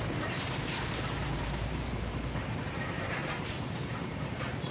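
Steady low vehicle rumble with outdoor street noise; the deepest part of the rumble drops away about two and a half seconds in.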